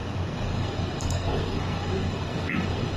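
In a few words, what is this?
computer mouse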